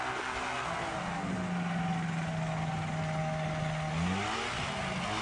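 Piston engine and propeller of a light ski-plane running close by as it taxis on snow, with rushing propeller noise. The engine note holds steady, then rises about four seconds in.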